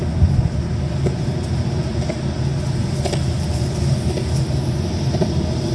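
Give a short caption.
Steady low outdoor rumble, with a few faint ticks and clicks scattered through it.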